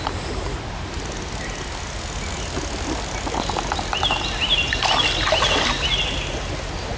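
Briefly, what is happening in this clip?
Small trout stream running.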